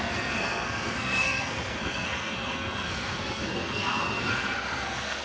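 Radio-controlled model helicopter flying overhead: its engine gives a high-pitched whine that fades in and out over a steady rushing noise.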